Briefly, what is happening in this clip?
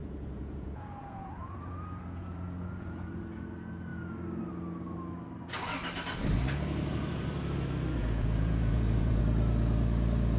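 Lexus IS300's 2JZ-GE inline-six idling just after a cold start on its stock header, running steadily.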